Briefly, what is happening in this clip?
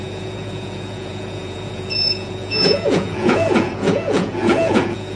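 Laser cutter's gantry motors whining in repeated rising-and-falling arcs as the head traces small circles, over a steady hum.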